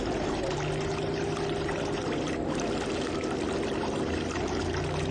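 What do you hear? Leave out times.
Narrowboat under way on a canal.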